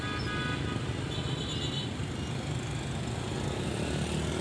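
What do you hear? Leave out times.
Heavy motorbike and car traffic running steadily at a level crossing.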